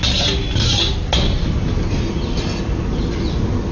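Metal ladle knocking and scraping in a large metal wok: a few sharp strikes in the first second and a half, over a steady low rumble.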